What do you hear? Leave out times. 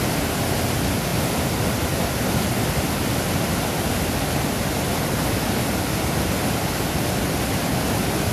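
Rushing whitewater of a fast, rocky mountain river: a steady, unbroken wash of water noise.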